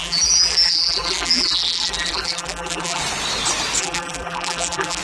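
A small bird singing a high, warbling phrase of quick stepped notes over the first two seconds or so, followed by a few short, faint chirps.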